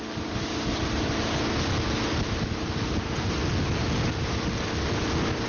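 Motorboat engine running steadily at towing speed, heard from on board, with wind buffeting the microphone and the rush of water from the wake.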